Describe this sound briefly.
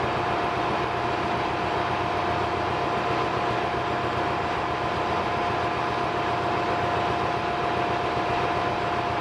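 Marine diesel engine running steadily, a loud, unbroken drone with a steady high whine over it, the mixed noise of a ship's engine room.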